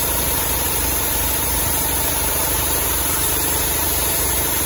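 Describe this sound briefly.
Belt grinder running steadily as a 52100 steel knife blade is held against a 120-grit belt on a felt-backed flat platen, grinding the bevels into a convex to thin the edge.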